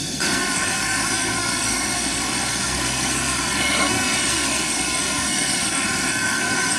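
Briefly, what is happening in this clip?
Steady hiss and background noise.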